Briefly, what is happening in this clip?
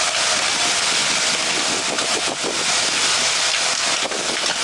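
Pan mixer's rotating paddles churning a damp sand-and-cement mix: a steady, hissy scraping with scattered faint clicks.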